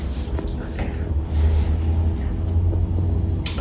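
Automatic blood pressure monitor running a reading: its pump gives a low steady hum as it inflates the arm cuff, a little stronger from about one and a half seconds in, with a short faint high tone and a click near the end.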